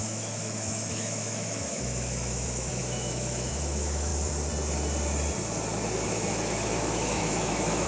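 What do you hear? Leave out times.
Gas burner running steadily into a ceramic-fibre blanket furnace, a continuous rushing noise of the flame while bronze is being melted.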